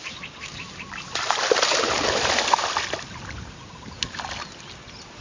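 A hooked striped snakehead thrashing at the surface of the pond near the bank. It gives one burst of splashing lasting nearly two seconds, about a second in, with lighter water noises before and after.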